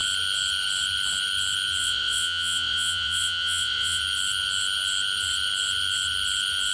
Koforidua, Ghana - Amphibian Chorus, Ghana.
Variations of amphibian acoustic phenomena documented in Ghana. Specific species will be identified and documented off and onsite. Acoustic Ecologists are invited to join in this research.
*This soundscape will keep memory of the place as biodiversity is rapidly diminishing due to human settlements.
Recording format: Binaural.
Date: 22.08.2021.
Time: Between 8 and 9pm.
Recording gear: Soundman OKM II with XLR Adapter into ZOOM F4.
Eastern Region, Ghana